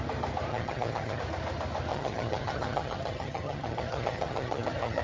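A small engine idling steadily, with a rapid, even pulse.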